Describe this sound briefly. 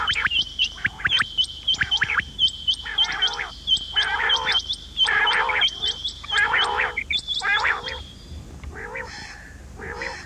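Female quail calling: short chirping calls repeated in quick succession over a steady high tone.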